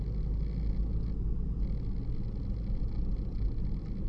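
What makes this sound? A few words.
car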